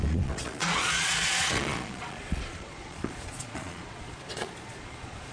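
Key start of a DuroMax 16 hp single-cylinder gasoline engine in a Bobcat 310 skid steer. It catches about half a second in, runs loud for about a second, then settles into a steady idle.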